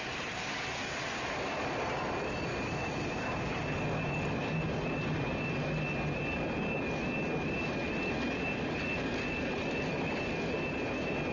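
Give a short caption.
LNER A4 steam locomotive 60009 Union of South Africa passing over a level crossing with its coaches.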